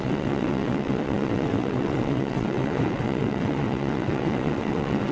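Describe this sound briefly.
New York City subway train running through a tunnel, heard from inside the front car: a loud, steady rumble of wheels on rail.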